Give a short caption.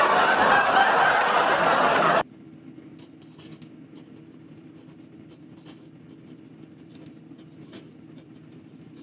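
Platinum Balance fountain pen nib scratching quickly across lined paper in fast looping strokes, faint and steady.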